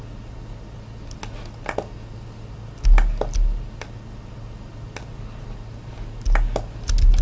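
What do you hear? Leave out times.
Irregular clicks and taps of a computer mouse and keyboard being worked, over a low steady hum.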